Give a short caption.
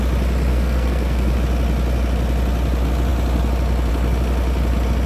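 A pump engine running steadily at an even speed while it draws water out of the pond through a large pipe.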